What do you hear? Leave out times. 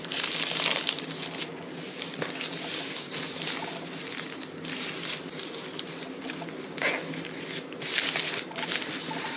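Plastic courier mailer bags and a cardboard mailer box being handled on a table: crinkling and rustling plastic with rubbing and sliding.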